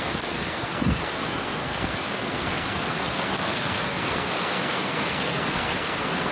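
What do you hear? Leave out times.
Heavy thunderstorm downpour: a steady, even hiss of rain pouring down.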